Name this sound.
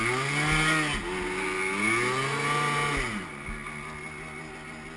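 ATV engine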